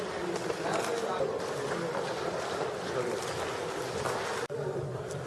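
Crowd of many people talking over one another in a jostling press scrum; the sound breaks off for an instant about four and a half seconds in and then resumes.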